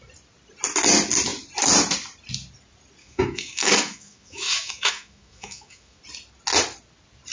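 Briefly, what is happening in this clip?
A felt quiet book being handled: the barn-door flap opened and felt pieces pulled off and pressed back on, giving a series of short, scratchy rustles and rips, some of them sharp.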